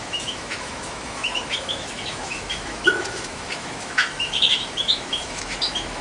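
Goldfinch × canary hybrid giving short, scattered chirps and twittering notes, with a denser run of notes about three and a half to four and a half seconds in. A few faint clicks fall between the notes.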